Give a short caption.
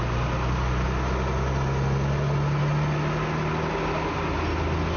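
Diesel engine of a Mitsubishi Fuso Fighter 220PS truck running as the loaded truck moves slowly forward.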